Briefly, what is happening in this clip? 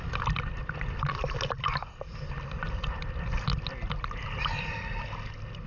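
Water sloshing and gurgling with irregular splashes and knocks.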